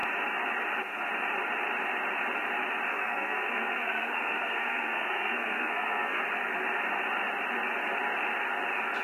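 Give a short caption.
Kenwood TS-990 HF transceiver receiving upper sideband on the 17 m band: a steady hiss of band noise through its speaker, held within the narrow voice passband, with no station audible.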